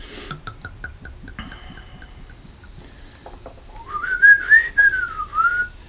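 Cola poured from a glass bottle into a glass, with a soft fizz and a run of light ticks. About three and a half seconds in, a clear whistling tone rises, wavers and falls back for about two seconds.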